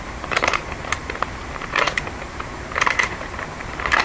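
A LanLan Skewb puzzle being twisted by hand: four short bursts of plastic clicking about a second apart, one for each turn of the algorithm.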